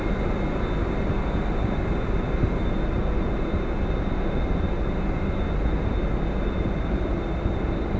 Warsaw, Okecie airport - new areas of the airport
(binaural) exploring new areas of the Okecie airport that I haven't seen yet. long corridors with escalators, train platform with an idling train, exit towards bus station, elevator, empty waiting rooms, observation deck. (sony d50 + luhd PM-01 bin's)
Warszawa, Poland, 5 November 2015, 09:37